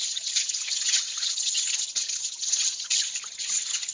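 Water from a hose pipe pouring onto a wet dog's back and splashing onto stone paving, a continuous trickling splash.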